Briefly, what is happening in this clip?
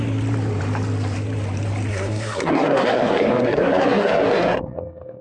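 Personal watercraft engine running at low speed with a steady hum.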